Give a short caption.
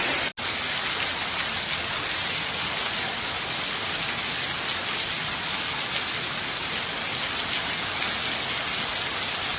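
Hailstorm: hail and heavy rain pouring down in a dense, steady hiss.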